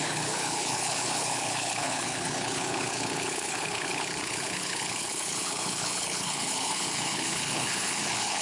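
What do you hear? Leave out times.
Racing lawn mower's small engine running hard as the mower laps a dirt track; a steady, continuous engine drone.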